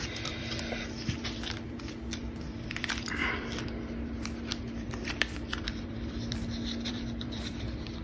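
Soft rustling and small clicks of paper and chipboard embellishment pieces being sorted and handled by hand, over a faint steady hum.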